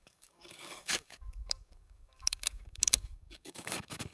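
Snowshoes crunching and scraping on snow in a series of irregular, crisp steps.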